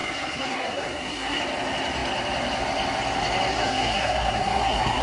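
V100-type diesel-hydraulic locomotive running along the track, its diesel engine giving a steady low rumble that slowly grows louder. A steady high whine comes in about halfway through.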